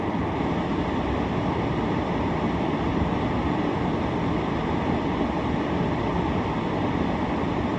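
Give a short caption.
Steady rushing noise inside the cabin of a car sitting stopped in traffic at a red light.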